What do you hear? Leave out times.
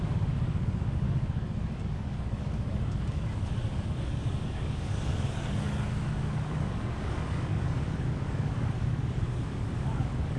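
Steady low rumble of road traffic and engine noise, heard from a vehicle moving through town traffic.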